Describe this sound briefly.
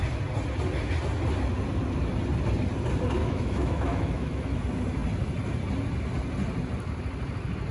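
Diesel-hauled container freight train rolling past with a steady low rumble of wheels on rails.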